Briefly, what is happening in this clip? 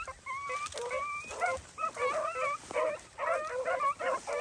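A pack of beagles baying together, several hounds' voices overlapping, the sound of hounds running a rabbit in a field trial.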